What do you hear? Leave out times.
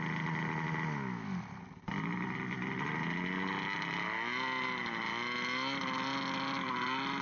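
Snowmobile engine revving up and down over and over.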